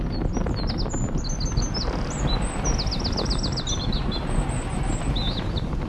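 Songbirds chirping and trilling over a steady low outdoor rumble; about two and a half seconds in, one bird gives a fast run of repeated notes.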